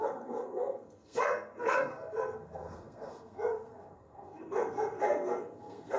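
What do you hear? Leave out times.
Dogs barking in a shelter kennel, in repeated volleys of short barks with brief lulls between them.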